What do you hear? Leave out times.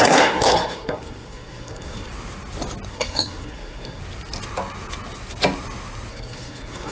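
Scattered metallic clinks and clanks of tools and loose engine parts being handled, as the round top cover of a 1937 Sears Waterwitch outboard motor is lifted off.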